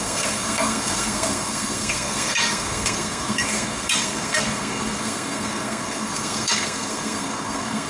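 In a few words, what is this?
frying pan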